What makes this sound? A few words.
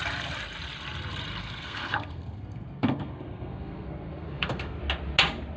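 boiling water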